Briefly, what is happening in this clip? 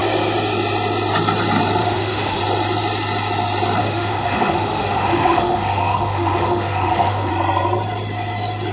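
JCB 3DX backhoe loader's diesel engine running steadily under working load as its bucket dumps soil into a tractor trolley, with scraping and rattling.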